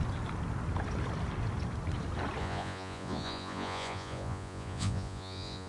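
Outdoor river-bank ambience: a steady low rumble of wind on the microphone, with a small bird giving three short chirps. Two sharp knocks near the end, the second the loudest sound.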